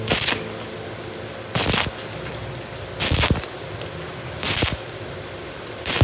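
Stick-welding arc on thin galvanized steel tubing: a low hiss that swells into a loud crackle about every second and a half, five times, as the electrode is worked up the vertical joint in a stepped rhythm.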